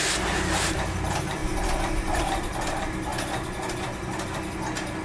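Chinese shoe patcher leather sewing machine, belt-driven by an industrial motor, running steadily and stitching through layers of thick veg tan leather: a low motor hum with the repeated strokes of the needle mechanism.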